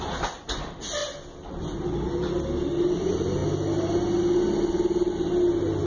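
2009 Orion VII transit bus pulling away, heard from inside the cabin: a few sharp clicks about half a second in, then the engine and drivetrain build up with a steady whine as the bus accelerates, easing off near the end.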